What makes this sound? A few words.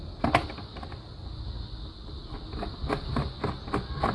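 screwdriver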